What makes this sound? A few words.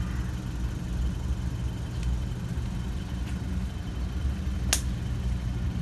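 engine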